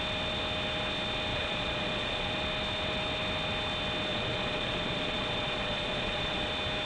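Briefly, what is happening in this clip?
Blade 400 electric RC helicopter's motor and rotor, recorded by a camera mounted on the helicopter: a loud, steady whine at constant head speed.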